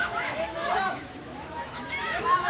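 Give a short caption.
Several high-pitched voices shouting and calling over one another, the calls of women rugby players and their supporters during open play.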